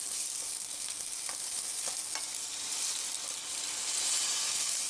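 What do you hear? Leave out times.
Potato and carrot strips sizzling in hot oil in a non-stick frying pan, with occasional clicks and scrapes of a spatula stirring them.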